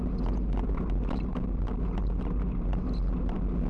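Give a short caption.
Bicycle riding over a rough, rutted dirt track, picked up by a bike-mounted action camera: a steady loud low rumble with frequent short rattling knocks as the bike jolts over the bumps.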